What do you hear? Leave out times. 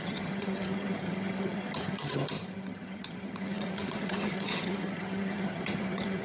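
Wire whisk beating cake batter in a mixing bowl: irregular clicks and scrapes of the whisk against the side of the bowl, over a steady low hum.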